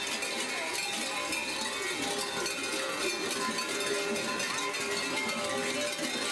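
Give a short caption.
Many kukeri bells clanging together without a break, a dense jangle of ringing tones as the costumed mummers walk.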